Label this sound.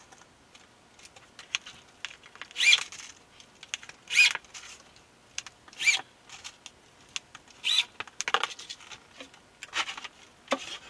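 drill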